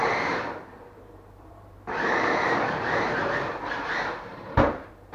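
Toy-grade RC car's small electric motor and gears whirring in on-off bursts of throttle as it drives across a laminate floor: a short burst at the start and a longer one from about two seconds in, then a sharp knock and a fresh burst near the end.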